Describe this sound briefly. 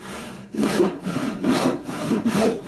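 Handsaw ripping lengthwise down through a 2x4 (resawing).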